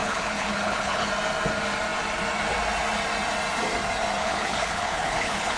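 Steady loud hiss of steam from the open cylinder drain cocks of the LNER A4 Pacific steam locomotive 60009, blowing continuously as the engine moves slowly.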